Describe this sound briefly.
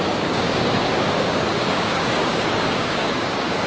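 Ocean surf breaking.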